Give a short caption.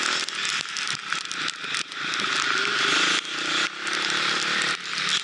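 Husqvarna FX 350 four-stroke dirt bike engine running under load, its pitch rising and falling as the bike is ridden off-road, under a steady rushing noise and many sharp knocks and jolts.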